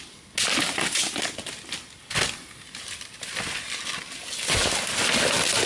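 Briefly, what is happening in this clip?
Irregular rustling, crinkling and snapping of leafy vegetation being handled and pulled, coming in bursts with short pauses between them.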